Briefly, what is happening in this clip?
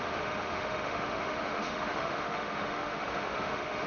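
Bombardier R179 subway train coming to a stop at the platform.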